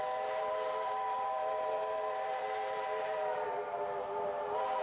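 Steam whistle of the NSWGR AD60 class Beyer-Garratt locomotive 6029 blowing one long blast as the train departs. The pitch rises slightly as it opens, holds steady, wavers briefly near the end and then cuts off.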